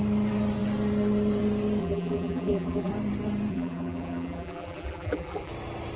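Engine-driven concrete poker vibrator running with a steady hum, its shaft in the fresh concrete of a beam form. The hum weakens about halfway through and comes back near the end, with a couple of short knocks just after the middle.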